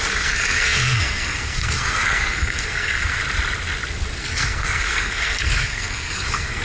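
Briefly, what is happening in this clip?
Whitewater rushing and churning around a kayak running a river rapid, with paddle strokes splashing into the water.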